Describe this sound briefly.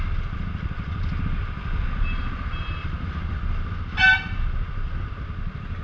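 Royal Enfield 500cc single-cylinder motorcycle engine running as the bike rides over a cobbled street.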